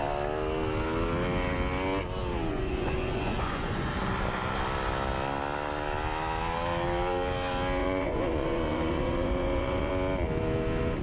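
IMR GP20 pitbike's single-cylinder engine running hard on track, heard from a camera mounted on the bike with wind rushing past. The pitch climbs steadily under throttle and drops sharply a few times as the rider changes gear and backs off for corners.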